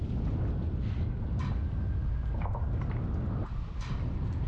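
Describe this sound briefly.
Wind rumbling steadily on the microphone, with a few short clicks scattered through it.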